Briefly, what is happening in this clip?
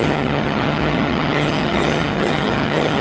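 Peppercorn A1 Pacific steam locomotive 60163 Tornado working a passenger train past.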